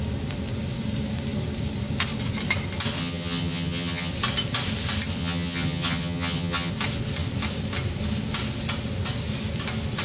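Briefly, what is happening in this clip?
Minced beef and garlic sizzling on a hot steel teppanyaki griddle.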